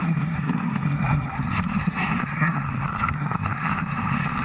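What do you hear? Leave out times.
Dog sled running over a packed snow trail: a loud, steady scraping rumble from the runners, broken by frequent small knocks and rattles as the sled jolts.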